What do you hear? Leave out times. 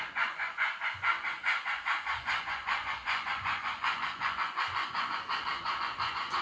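Factory-fitted Loksound 5 sound decoder in an Accurascale OO gauge GWR Manor 4-6-0 model, playing steam exhaust chuffs through the model's small onboard speaker.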